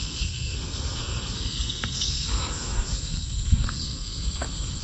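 Outdoor ambience: wind rumbling on the microphone, insects chirring in a steady high hiss, and a few sharp clicks in the second half.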